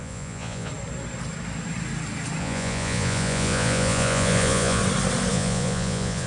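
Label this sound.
engine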